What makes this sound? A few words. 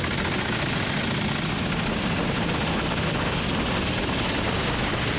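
race engines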